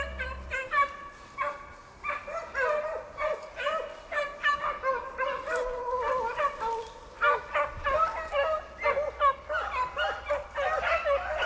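A pack of beagles baying in chase on a swamp rabbit's trail, many dogs' voices overlapping without a break.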